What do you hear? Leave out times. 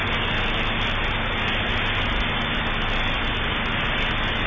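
Loud, steady static-like hiss over a low buzzing hum, the audio of a mock emergency alert broadcast.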